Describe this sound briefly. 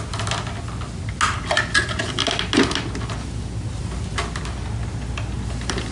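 Light plastic clicks and handling sounds as flexible plastic water tubes are pushed into the push-fit fittings of a reverse-osmosis filter's valve manifold.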